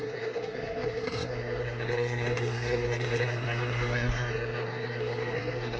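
Steady mechanical hum, with a metal click about three and a half seconds in as the diamond-plate steel doors of an Oyler rotisserie smoker are unlatched and pulled open.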